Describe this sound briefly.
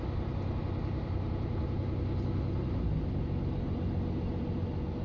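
Mercedes-Benz Citaro O530 LE bus's 12-litre OM457hLA inline-six diesel heard from inside the passenger cabin, pulling under load through its ZF Ecolife automatic gearbox.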